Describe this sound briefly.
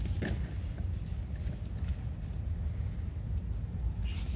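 Steady low rumble of outdoor background noise, with a few faint short ticks and taps over it.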